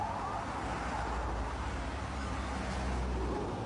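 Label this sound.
siren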